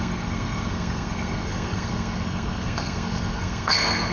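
A badminton racket striking a shuttlecock: one sharp crack with a short high ping about three and a half seconds in, after a fainter tap a little earlier. A steady low hum runs underneath.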